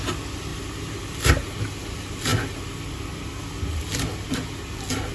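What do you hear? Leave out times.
Cleaver chopping green garlic stalks and celery on a plastic cutting board: about seven sharp, irregularly spaced knocks of the blade on the board, over a steady low hum.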